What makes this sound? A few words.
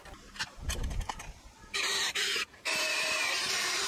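drill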